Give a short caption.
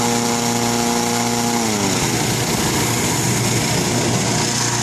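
Petrol-engined balloon inflator fan running flat out, a steady engine drone over the rush of air it blows into the balloon envelope.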